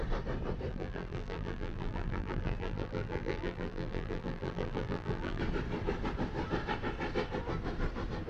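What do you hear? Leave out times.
Hunslet saddle tank steam locomotive hauling a passenger train, its exhaust beating in a rapid, even rhythm. The beats grow louder as the engine draws nearer.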